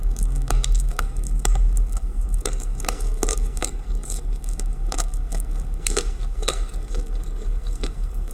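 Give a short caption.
Close-up chewing of soaked Ural clay coated in blue Uzbek clay, with many crisp crunches as the lumps are bitten and chewed.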